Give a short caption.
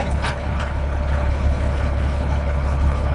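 A diesel truck engine idles with a steady low hum while a steady mechanical whine runs as the truck's boom is lowered on its winch.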